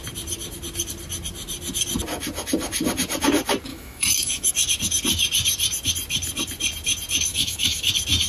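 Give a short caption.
Scratchy handling sounds and a few sharp knocks as a pencil marks and traces on a wooden block.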